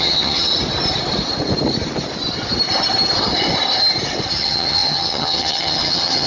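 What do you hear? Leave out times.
Crawler bulldozer on the move: its steel tracks squeal steadily and high-pitched, with occasional clanks, over the rumble of the diesel engine.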